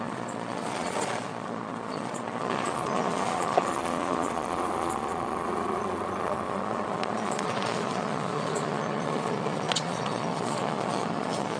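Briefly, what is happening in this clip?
2002 Blue Bird CS transit bus under way, heard from inside the cabin: its Cummins ISC diesel engine and Allison B400R automatic transmission give a steady drone with a whine that steps in pitch a few times, over road noise and a few sharp cabin rattles.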